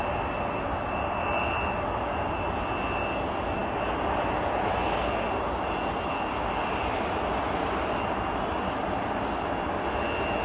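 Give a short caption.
Saab 340 twin-turboprop airliner landing, its engines and propellers running with a steady high whine over a drone.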